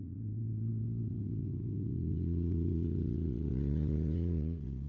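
A motor vehicle's engine running, rising slowly in pitch and loudness for about four seconds, then dropping off sharply near the end.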